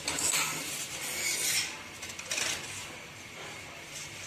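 Large tailor's scissors cutting through four layers of folded newspaper, several short cuts about a second apart with paper rustling between them.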